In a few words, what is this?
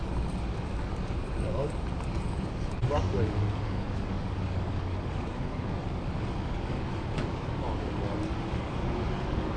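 car horn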